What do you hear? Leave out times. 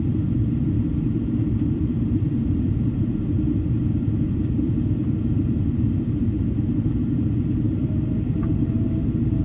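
Steady low rumble of a Boeing 767-400ER's engines and airflow, heard inside the passenger cabin during descent.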